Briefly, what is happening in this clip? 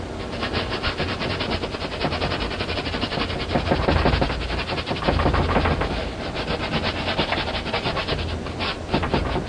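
Paintbrush working acrylic paint onto a canvas.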